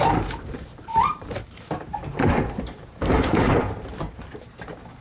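Old built-in dishwasher being pulled out from under a kitchen counter: a few separate scrapes and knocks as its metal body slides out, the strongest about two and three seconds in.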